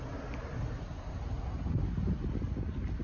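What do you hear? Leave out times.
A Mercedes-Benz C250's engine idling, heard as a low, steady rumble with wind buffeting the microphone.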